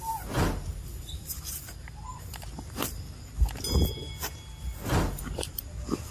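Footsteps and rustling on a dirt and leaf-litter forest floor: irregular scuffs and a few sharp clicks, with a brief thin high tone about three and a half seconds in.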